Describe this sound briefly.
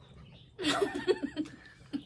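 People laughing.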